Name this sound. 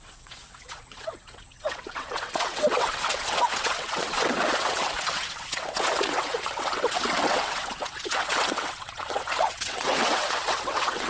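water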